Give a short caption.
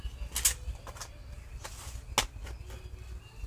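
Scattered clicks and light knocks of kitchenware being handled and set down: plastic tubs with snap-on lids and steel bowls, over a steady low rumble.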